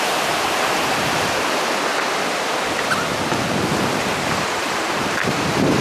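Surf washing steadily over the rocky shore below the cliffs. From about five seconds in, wind buffets the microphone with low rumbling gusts.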